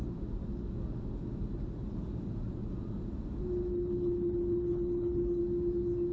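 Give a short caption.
Jet airliner cabin noise while taxiing, heard at a window seat over the wing: a steady low rumble of the engines and rolling.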